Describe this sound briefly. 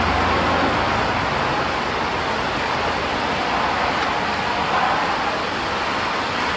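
Wind rushing and buffeting the microphone as a steady hiss.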